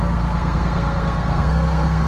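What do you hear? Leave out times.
Fire truck siren sliding slowly down in pitch.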